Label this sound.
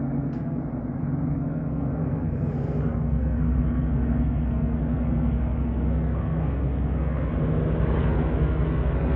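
gong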